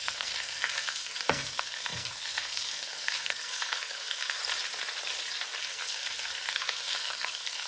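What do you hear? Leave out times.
Batter-coated chicken pieces frying in hot sunflower oil in a pan, a steady crackling sizzle. A metal slotted spoon knocks and scrapes against the pan a few times as the pieces are turned and lifted out.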